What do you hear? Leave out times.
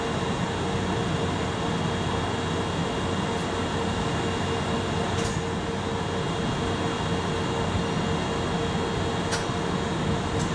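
JR Freight EF64 1000-series electric locomotive standing with its equipment running: a steady whirring hum of its cooling blowers, with a constant tone, and a couple of faint ticks.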